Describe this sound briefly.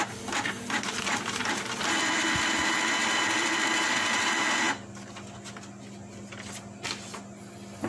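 Canon PIXMA iP2870S inkjet printer's mechanism running.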